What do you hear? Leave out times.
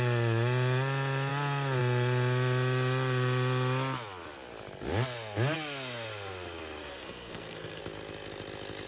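Ported McCulloch Pro Mac 850 two-stroke chainsaw running at full throttle, cutting through a large log.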